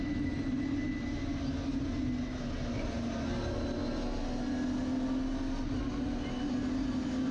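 BMW E30 rally car's engine running hard at high revs, heard from inside the cockpit. The engine pitch drops about two and a half seconds in, then climbs again.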